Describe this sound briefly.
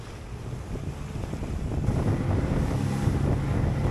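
Speedboat running fast across open sea: the engine's low hum under rushing wind and water noise.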